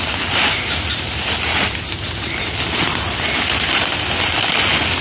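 Camouflage net rustling and crackling in short scrapes as it is pulled and pressed over bushes, most of them from about three and a half seconds in, over a steady high insect drone.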